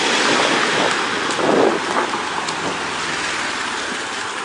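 Road traffic on a rain-wet street: tyres hissing through water as vehicles pass, with one passing louder about two seconds in.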